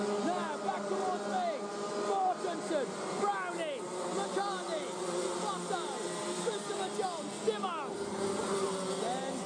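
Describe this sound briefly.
A field of TAG racing karts' 125cc two-stroke engines running around the circuit, many engines overlapping and rising and falling in pitch as the drivers accelerate out of corners and back off for the next.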